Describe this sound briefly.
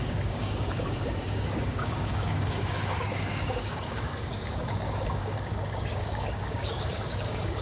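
Water trickling steadily, with birds chirping now and then over it and a steady low hum underneath.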